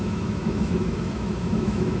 Sound effects > Objects / House appliances
Tumble dryer running
A running tumble dryer- recorded using an ipad air
Kitchen, Machine